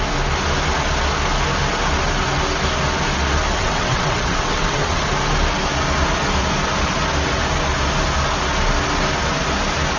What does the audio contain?
Foley, Street, Ventilation, Hum 02
Ambience, Background, Foley, Hum, Recording, Street, Vent